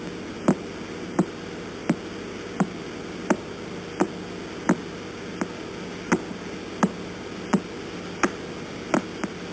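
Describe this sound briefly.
Radio signal of the pulsar PSR B0329+54 turned into sound.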